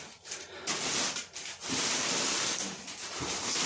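Crumpled newspaper packing rustling and crackling as a hand pushes it aside inside a cardboard box, in uneven spells with short pauses.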